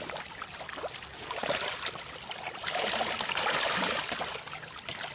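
A dense shoal of fish thrashing and splashing at the water's surface in a feeding frenzy over thrown food. It is a continuous mass of small slaps and splashes, and it swells louder about two and a half seconds in.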